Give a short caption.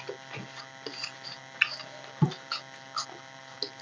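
Scattered small clicks and smacks of two people eating rice and curry by hand, with chewing and fingers working the food on steel plates.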